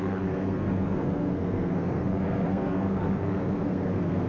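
Aircraft engines droning steadily, an even hum that holds its pitch throughout.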